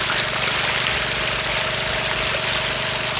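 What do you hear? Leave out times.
Water gushing out of an irrigation pipe and pouring across mud into a flooded rice paddy, a steady rush over a low, even engine hum and a faint steady whine.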